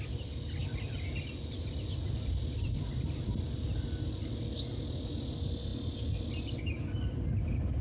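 Outdoor garden ambience: a low, uneven rumble under a steady high hiss that cuts off suddenly near the end, with faint scattered chirps.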